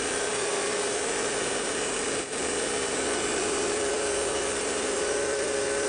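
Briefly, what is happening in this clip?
A few light knocks.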